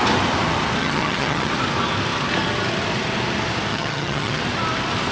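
Steady road traffic noise: a continuous hum of passing vehicles.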